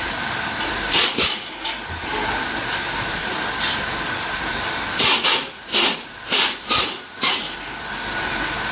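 Sharp metallic clicks and knocks from a cordless screwdriver and screws being worked out of a gas water heater's brass valve body: two about half a second in, then five in quick succession a few seconds later, over a steady background hum.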